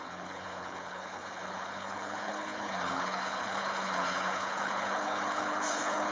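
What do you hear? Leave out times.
Volvo articulated dump truck's diesel engine running as the hauler drives past.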